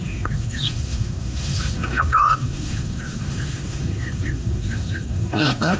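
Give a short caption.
Young chickens clucking and squawking in scattered calls while feeding alongside geese, with short clicks in between.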